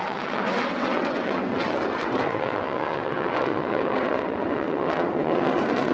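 Jet roar of an F-14 Tomcat's twin engines during a steep pull-up overhead, a loud steady rushing noise with a slight fall in pitch near the start as it passes.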